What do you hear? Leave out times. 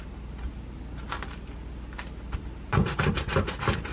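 Knife sawing through a bagel's crust on a wooden cutting board.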